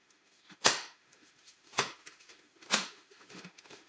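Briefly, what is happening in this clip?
Scattered clicks and knocks of tools, screws and plastic trim being handled during bumper removal.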